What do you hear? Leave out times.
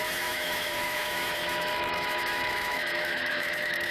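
BMW E30's rear tyres squealing steadily in a burnout, with its engine held at high revs.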